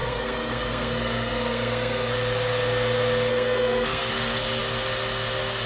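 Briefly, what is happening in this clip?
Electric router running steadily as its bit cuts a long groove along a wooden panel.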